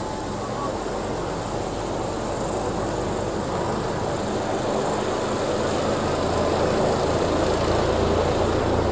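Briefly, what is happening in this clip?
AgustaWestland AW609 tiltrotor running on the ground with its twin turboshaft engines driving both prop-rotors.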